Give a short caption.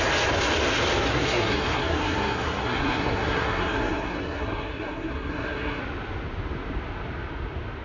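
Heavy jet airliner's engines at takeoff power going past.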